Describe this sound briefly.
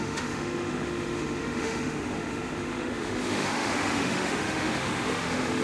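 Tractor engine running steadily, driving a hitched chaff cutter that chops green fodder stalks and blows the chopped fodder up its delivery pipe.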